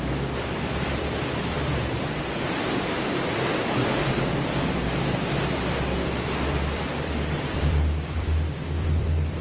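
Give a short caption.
Rushing water and wind from a pilot boat running fast alongside a large ship, with the boat's engine running low underneath.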